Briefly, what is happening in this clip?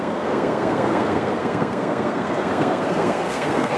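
Wind buffeting the microphone in a steady rushing noise, mixed with the road noise of a Scania G410 prime mover driving close by.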